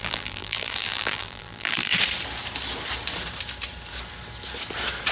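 Light handling noises from a truck's drum brake shoe assembly being worked on by hand: rustling and small metal knocks, with a louder scraping clatter about one and a half seconds in.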